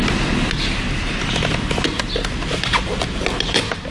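Sharp plastic clicks and snaps as the mirror glass of a Mazda CX-5 side mirror is pried loose from its housing by hand. The clicks come scattered, with the loudest about one and a half seconds in and a quick cluster of snaps near four seconds.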